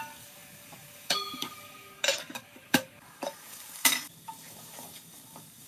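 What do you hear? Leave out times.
A wooden spoon stirs and scrapes minced chicken in an aluminium pan over a light frying sizzle.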